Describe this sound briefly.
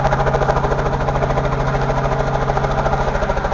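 Helicopter running on the ground, its rotor beating fast and evenly over a steady engine hum, slowly getting quieter.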